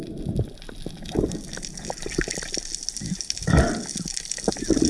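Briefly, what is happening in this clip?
Water heard through an underwater camera: a steady low rushing and gurgling of water moving past it, with many sharp clicks and knocks throughout.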